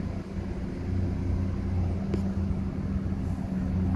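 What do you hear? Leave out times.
An engine running steadily: a low, even drone with no change in speed.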